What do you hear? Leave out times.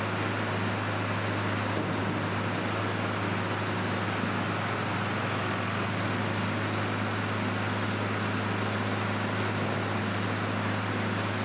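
Penta vertical TMR mixer running steadily as its auger turns and processes a load of hay in the tub, giving a constant low machine drone with a noisy rush over it.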